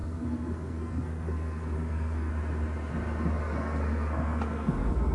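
Police car cabin noise heard from the back seat: a steady low vehicle rumble with a rising hiss that builds over several seconds, and a deeper shift in the rumble near the end.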